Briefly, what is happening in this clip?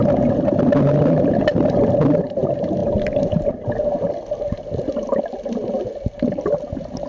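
Muffled water sounds heard underwater: sloshing and gurgling over a steady hum.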